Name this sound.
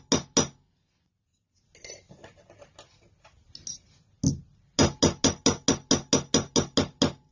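hammer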